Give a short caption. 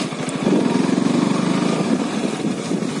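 KTM RC 125's single-cylinder four-stroke engine running as the motorcycle rides along a dirt track.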